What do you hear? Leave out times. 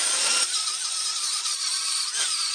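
Angle grinder with a flap disc grinding an aluminum weld bead down flush: a high whine with a hissing rasp, its pitch dipping and recovering several times as the disc bears on the metal and eases off.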